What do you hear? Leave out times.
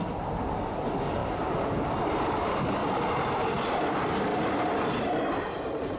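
A train crossing a railway bridge.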